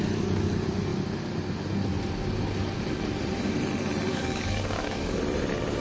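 Street traffic: motorbikes and scooters riding past a queue of tour buses, a steady engine rumble with road noise.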